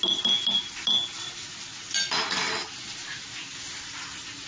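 Spoon clinking against a ceramic mug, four quick clinks in the first second, while crumbled beef stock cubes are stirred into hot water to dissolve. A louder clatter follows about two seconds in, then only a faint steady hum.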